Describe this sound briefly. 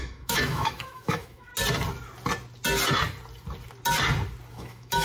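A metal fork scraping and tapping against a cast iron skillet while scrambling eggs.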